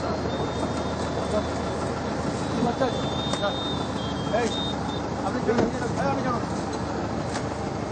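Roadside traffic noise, a steady rush of passing vehicles, with indistinct voices talking over it.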